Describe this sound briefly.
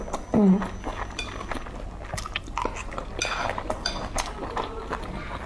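Close-up chewing and mouth sounds of eating soft boiled dumplings, with chopsticks clicking against a metal dipping-sauce bowl.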